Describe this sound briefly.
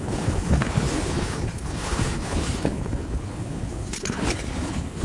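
Rustling of a jacket and handling noise as fishing line is pulled hand over hand out of an ice hole, a rushing noise that swells and fades with the arm movements, with a few light clicks.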